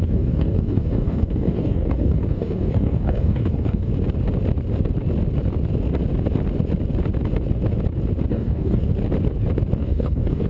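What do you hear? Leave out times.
Touring motorcycle cruising at a steady speed, heard from its own mounted camera as a constant low rumble of wind and road noise with no change in engine pitch.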